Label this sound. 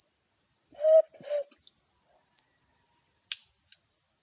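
bird caller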